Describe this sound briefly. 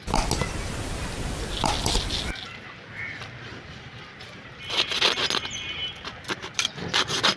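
A rohu carp being cut up and cleaned by hand on an upright boti blade: irregular wet scrapes and slicing sounds of flesh and bone against the blade and the banana leaf.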